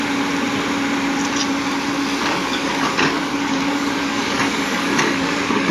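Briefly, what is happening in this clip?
JCB crawler excavator's diesel engine running steadily under load as it digs, with a steady hum and a few short knocks of rock against the bucket.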